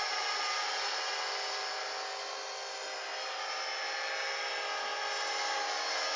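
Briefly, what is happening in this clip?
450-size electric RC helicopter spooling up.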